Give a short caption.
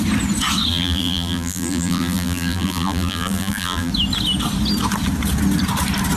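Deerhound puppies playing: scattered scuffles and clicks, with a few short high cries.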